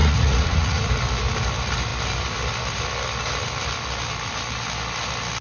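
A motorized toy train's small motor and gears whirring faintly, then cutting off abruptly near the end.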